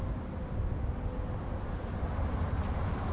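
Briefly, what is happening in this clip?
Street traffic on wet pavement: an electric trolleybus pulls away with a thin motor whine that slowly falls in pitch, over a low rumble.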